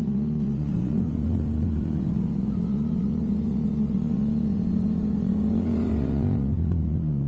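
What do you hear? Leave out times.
Aprilia RS660's parallel-twin engine through a Mivv Delta Race exhaust, under way on the road.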